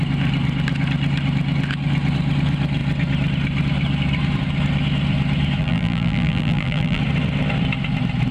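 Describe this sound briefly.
Car engines running at idle, loud and steady, with the revs rising a few times.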